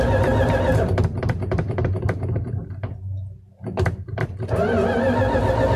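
Gasoline engine running on diesel fuel, running with a warbling tone, then dying away about a second in with scattered clicks until it goes nearly silent. After a few more clicks it picks up again about four and a half seconds in and runs steadily on.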